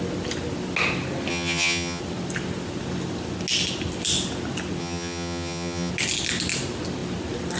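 Crispy, overcooked crab leg shells being cracked and picked apart by hand: a few sharp cracks and snaps spread out, then a quick run of small cracks about six seconds in, over a faint room hum.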